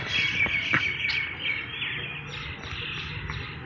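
Small birds chirping faintly in a continuous chatter of many short, overlapping calls, with a single sharp click about a second in.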